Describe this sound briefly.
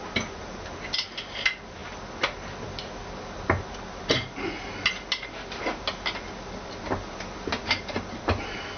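Irregular sharp metal clinks and knocks of hand tools on an Evinrude/Johnson 60-degree V6 outboard powerhead, as an old screwdriver is worked like a chisel to free a stubborn flywheel.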